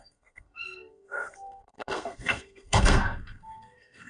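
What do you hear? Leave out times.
Wooden interior door being shut.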